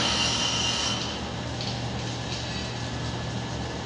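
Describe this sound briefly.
A steady low mechanical hum with a hiss higher up that swells and fades, from machinery running in a vehicle workshop.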